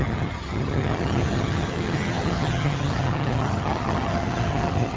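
Road traffic, with a motor vehicle's engine running close by: a low steady hum that swells in the middle and eases off near the end, over general street noise.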